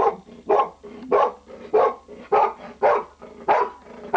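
A dog barking in a steady run of short barks, about two a second.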